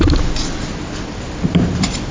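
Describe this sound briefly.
Small metal clicks and scrapes as the steel tailstock barrel and its casting are handled and fitted together.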